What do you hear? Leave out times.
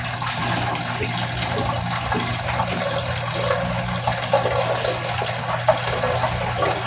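Water being pumped into the two clear tanks of a level-control trainer, pouring and splashing steadily from the inlet pipes as the tanks fill, over the steady hum of the small electric water pump.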